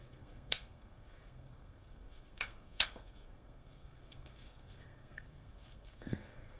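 Plastic back cover of a Samsung Galaxy S5 being pressed and snapped into place on the phone: a few sharp clicks, three within the first three seconds and a fainter one near the end, as the cover is seated to close the water-resistant seal.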